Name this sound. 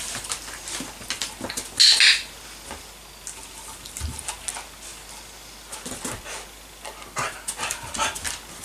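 clicker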